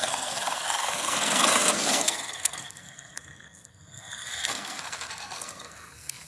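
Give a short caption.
Hot Wheels 1:10 RC Cybertruck driving over rough asphalt: its small electric motor and gears whir and its tyres scrape on the road surface.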